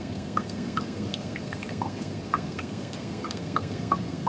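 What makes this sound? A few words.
dripping water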